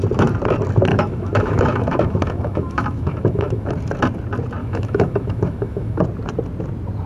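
Small waves lapping and slapping against a kayak hull: a run of irregular light taps and splashes, thickest over the first few seconds and thinning out toward the end.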